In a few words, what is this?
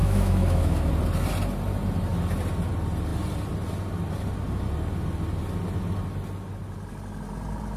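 diesel engine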